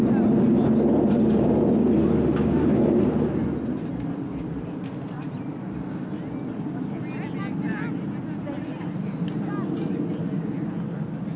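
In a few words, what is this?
engine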